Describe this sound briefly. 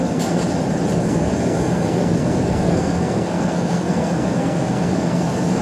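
Steady running and equipment noise heard inside a Jeumont metro car as it pulls into a station and stands at the platform, with a strong low hum throughout.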